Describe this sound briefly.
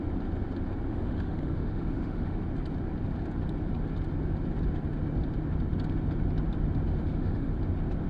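Steady low rumble and hiss of a vehicle idling with wind outside.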